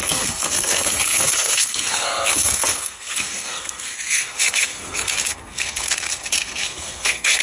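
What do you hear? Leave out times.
Dry twigs being handled for fire kindling.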